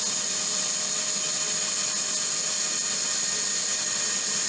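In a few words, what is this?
bandsaw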